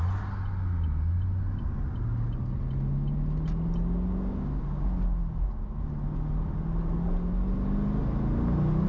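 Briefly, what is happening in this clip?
Chevrolet Camaro SS V8 with a manual gearbox accelerating hard, heard from inside the cabin.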